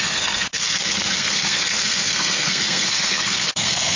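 Water pouring out of a pipe and splashing down over icy rocks: a steady rushing splash, broken by two very short gaps.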